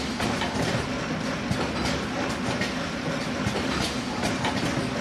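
Sparkler packing machine running: a steady mechanical hum with frequent sharp clicks and clatter.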